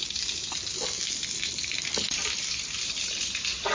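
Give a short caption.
Water spraying from a garden hose and splashing onto a wet concrete floor, a steady rushing hiss.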